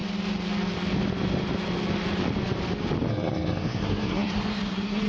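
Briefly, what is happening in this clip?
Quadcopter's electric motors and propellers humming at a steady pitch in flight.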